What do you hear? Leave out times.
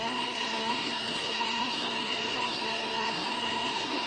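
HFU-3A hydraulic underground drilling rig running steadily while drilling.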